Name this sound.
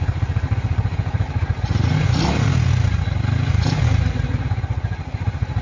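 motorcycle engine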